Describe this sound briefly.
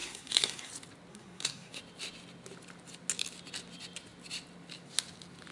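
Oil sizzling in a stone kadai.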